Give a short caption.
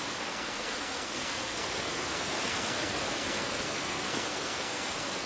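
Sea surf breaking and washing through shallow water.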